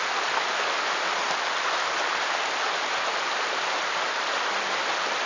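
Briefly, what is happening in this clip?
Creek water flowing steadily, an even rushing hiss with no breaks.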